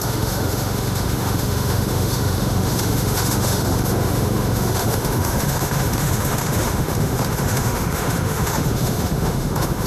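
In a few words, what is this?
string trimmer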